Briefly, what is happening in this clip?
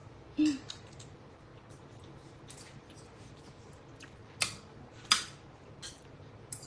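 Cutlery clinking against a bowl during a noodle meal.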